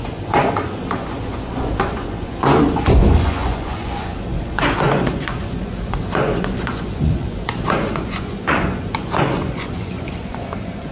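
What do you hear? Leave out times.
Knife cutting rolled pistachio baklava in an aluminium tray: a run of irregular knocks and clicks as the blade goes through the raw pastry and strikes the tray.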